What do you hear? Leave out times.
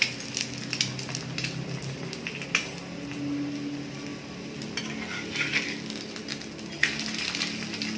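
Egg sizzling as it fries in a small pan on a gas stove, with a few sharp clinks of pan and utensils now and then.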